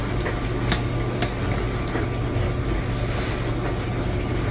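Metal tongs working a chuck roast down into broth in a ceramic slow-cooker crock: soft squishing and a few light clicks about half a second to one and a half seconds in, over a low steady hum.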